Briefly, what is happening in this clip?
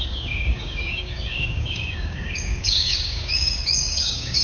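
Birds chirping and calling over a constant low rumbling background noise.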